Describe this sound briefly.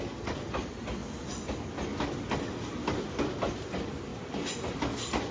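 Ex-Tokyu 8500-series field-chopper electric train pulling away.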